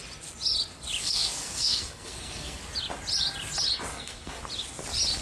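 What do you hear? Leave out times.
Paint roller on an extension pole squeaking rhythmically as it is rolled up and down the wall laying on waterproofing paint.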